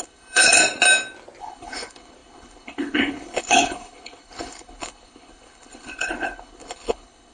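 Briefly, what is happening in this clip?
Metal fork clinking and scraping against a plate in separate short strokes.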